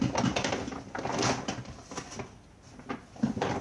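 Hands handling a crocheted piece and its tools on a table: a run of light clicks and rustles in the first second and a half, a sharper click partway through, and a few more near the end.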